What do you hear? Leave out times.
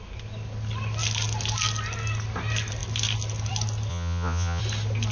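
Water running and splashing at the tap of a rainwater storage tank as people wash.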